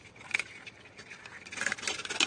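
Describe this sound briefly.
A metal fork beating a raw egg on a ceramic plate, its tines clicking rapidly against the plate.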